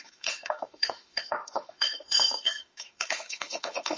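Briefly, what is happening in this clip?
A spoon stirring thick mayonnaise-based sauce in a glass bowl: quick, irregular scrapes and clinks against the glass.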